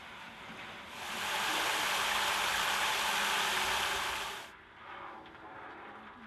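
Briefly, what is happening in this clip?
Garden hose spray nozzle spraying water into a water-filled galvanized washtub.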